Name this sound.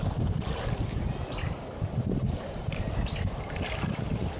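waves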